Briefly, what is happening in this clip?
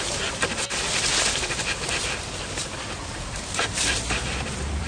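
Rustling and crackling in forest undergrowth, leaves and twigs.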